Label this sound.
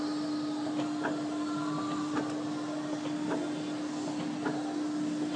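punching machine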